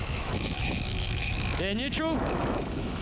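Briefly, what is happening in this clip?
Heavy wind buffeting on the microphone over sea wash.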